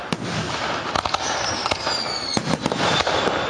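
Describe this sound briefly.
Fireworks display: a rapid, continuous run of aerial shell bangs, with several high whistles gliding down in pitch.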